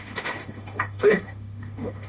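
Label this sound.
handled objects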